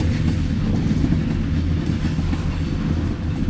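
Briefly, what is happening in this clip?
Freight train of tank cars rolling past at close range: a steady, loud low rumble of wheels on rail.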